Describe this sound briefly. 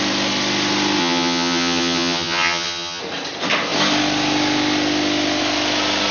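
Packaging line machinery running.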